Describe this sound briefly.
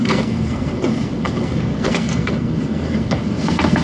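Scattered sharp plastic clicks, knocks and brief rustles from hands working the rear HVAC control module and its connector into the back of the center console, over a steady low hum.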